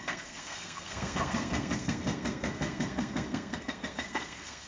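Excavator breaking up a concrete bridge deck: a dense run of sharp knocks and cracks of concrete being broken, with the machine's low engine rumble coming in about a second in.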